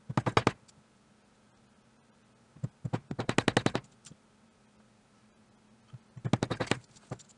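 A mallet striking a multi-pronged leather stitching chisel to punch stitch holes: three quick runs of sharp taps, each of several rapid blows, with short pauses between them.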